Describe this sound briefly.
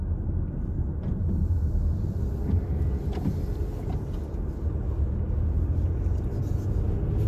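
Inside the cabin of a 2023 Honda Pilot driving on a snow-covered road: a steady low rumble of road and tire noise from Michelin X-Ice Snow SUV snow tires, with a few faint rattles from a dash phone mount.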